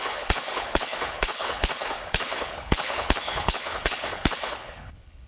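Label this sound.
pistol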